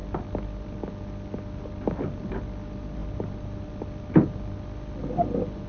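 Steady low electrical hum under scattered light knocks and taps, with one louder knock about four seconds in and a brief faint voice near the end.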